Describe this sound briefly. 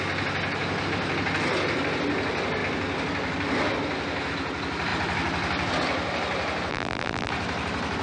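Cassava chipping machine running steadily while slicing cassava into chips: a loud, continuous mechanical noise with a low hum.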